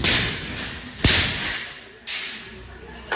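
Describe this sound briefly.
Swords clashing against round shields in a kalaripayattu sword-and-shield bout.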